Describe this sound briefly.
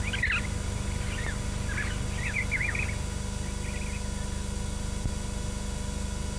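Newly hatched emperor penguin chick peeping.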